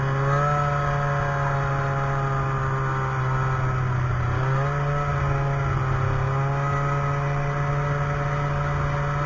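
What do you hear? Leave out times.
Snowmobile engine running under way at a fairly steady speed, its pitch dipping and recovering a few times as the throttle eases off and opens again.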